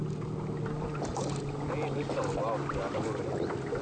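A small boat's motor running at a steady pitch, a low hum, with brief voices over it about two seconds in.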